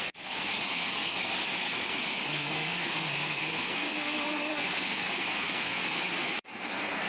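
Waterfall rushing: a steady, loud hiss of falling water. It breaks off for an instant twice, about a third of a second in and again near the end, where the recording cuts.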